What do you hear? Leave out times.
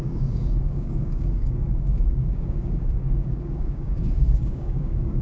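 Steady low rumble of road and engine noise inside a Mazda3's cabin while driving.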